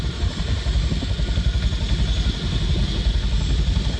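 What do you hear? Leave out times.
CH-47 Chinook tandem-rotor helicopter hovering, its rotors and engines running loud and steady.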